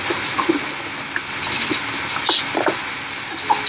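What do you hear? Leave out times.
Kitchen knife cutting a white onion held in the hand.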